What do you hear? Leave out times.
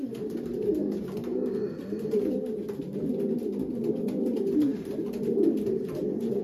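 Racing pigeons cooing together in a loft: many low coos overlapping without a break.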